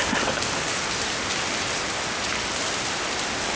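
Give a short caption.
Steady rain falling on a wet concrete floor, an even hiss.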